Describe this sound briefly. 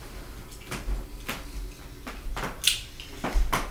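Handling sounds: scattered light clicks and knocks of small hard toy pieces, die-cast cars and plastic track, being picked up and set down.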